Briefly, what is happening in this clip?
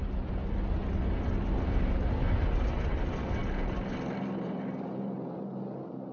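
Airship engines running as a deep, steady rumble with a low hum.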